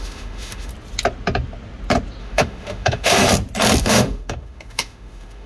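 Irregular knocks, clicks and scraping of tools and parts being worked by hand in a van's engine bay, during the refit of an air-conditioning condenser. The scraping is loudest for about a second past the middle.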